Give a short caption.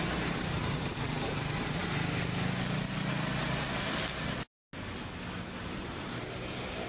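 Small motor scooter engines idling with a steady low hum.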